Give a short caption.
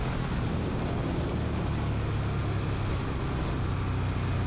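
KTM 1290 Super Duke R's V-twin engine heard from on board while riding, its note climbing several times as it accelerates through the gears.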